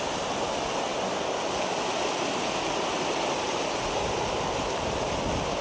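A steady, even rushing noise with nothing standing out of it.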